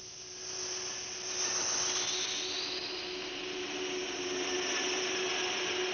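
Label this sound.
vehicle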